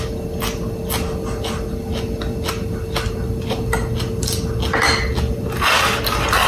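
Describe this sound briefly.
Close-up eating sounds: soft chewing and small mouth clicks from someone eating lotus-stem salad.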